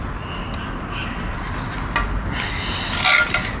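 Handling noise from a carbon-fibre hydrofoil wing being moved by hand: a faint click about two seconds in, then a short scraping rustle a little after three seconds, over low room noise.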